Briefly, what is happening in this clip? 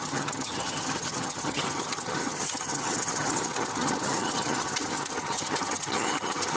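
Charcoal forge fire driven by a steady air blast: a constant rushing with many small crackles and pops from the burning coals, as a golok blade heats up for hardening.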